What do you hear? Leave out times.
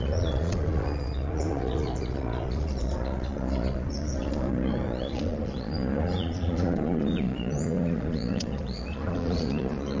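Bean vines and leaves rustling as string bean pods are gathered and snipped off with scissors, with birds chirping and a steady low hum underneath.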